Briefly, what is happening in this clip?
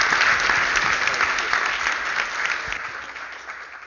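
Audience applauding after a lecture.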